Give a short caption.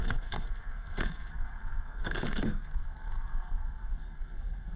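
Irregular knocks and bumps over a steady low rumble as a fish is landed and handled in a kayak.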